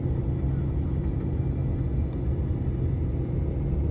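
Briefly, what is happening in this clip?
Car running.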